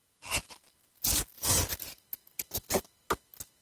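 Handling noise from hand work on coolant hoses and fittings: a few short clicks, scrapes and rustles at irregular intervals, with the sharpest click about three seconds in.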